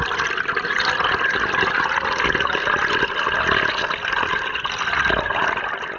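Underwater bubbling: a stream of air bubbles rushing and gurgling past the camera housing, fading and cutting off near the end.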